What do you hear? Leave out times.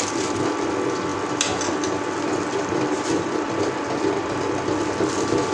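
Vegetable gravy simmering in an aluminium kadhai, a steady bubbling hiss.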